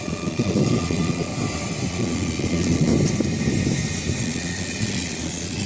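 ICF-built WAU-4 electric multiple unit passing at speed: the DC traction motors' screaming whine, several steady high tones, over a continuous rumble and rapid clatter of steel wheels on the rails.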